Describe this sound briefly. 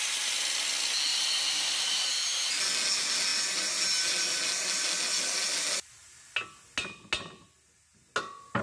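Metal parts of a rusty drum brake clinking and knocking as they are handled and taken off the axle.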